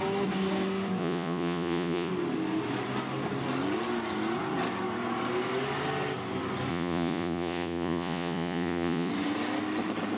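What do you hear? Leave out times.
Several small-car engines revving and racing at once, their pitches rising and falling over one another, as derby cars drive and ram each other, with a few sharp knocks of collisions.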